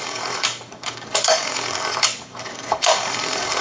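Rotary dial of an Automatic Electric Model 21 telephone being pulled round and released for successive digits, with sharp mechanical clicks spaced well under a second apart. The dial has a smooth return after being repaired.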